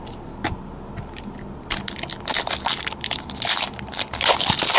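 Foil wrapper of a trading card pack crinkling and tearing as it is ripped open by hand, a few light clicks first, then a dense crackle starting about two seconds in and loudest near the end.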